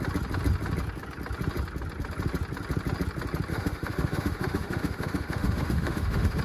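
Motor cultivator's small single-cylinder petrol engine running steadily at idle.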